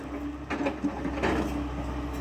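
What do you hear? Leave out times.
Tracked excavator's diesel engine running steadily under load as the bucket digs and scrapes at a rock face, with irregular cracks, knocks and clatter of rock and rubble breaking loose.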